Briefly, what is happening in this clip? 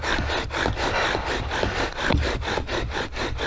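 Bow drill in use: a wooden spindle spun fast by a sawing bow, grinding in the notch of a wooden hearth board to build up hot dust for an ember. It runs as a steady rapid rubbing.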